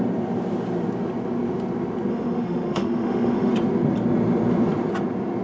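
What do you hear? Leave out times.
Fireworks going off at a distance: scattered sharp cracks.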